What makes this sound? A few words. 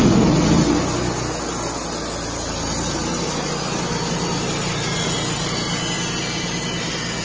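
sawmill engine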